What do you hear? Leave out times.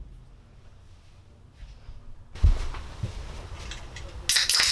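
RV slide-out motor running the room out.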